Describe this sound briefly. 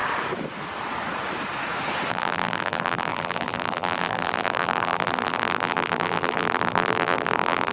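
Jet airliner engines as a plane passes.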